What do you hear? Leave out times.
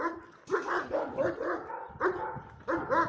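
Kangal shepherd dog barking over and over, stirred up by a decoy in protection training.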